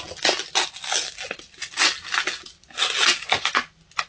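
Packaging being torn open and crinkled by hand to unwrap a small card holder: a series of short rustling tears, busiest a little past two and a half seconds in.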